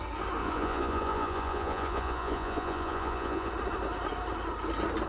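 Spektrum 2100kv sensored brushless motor and geared drivetrain of an RC rock crawler whining steadily under load as the truck pushes against a rock wall.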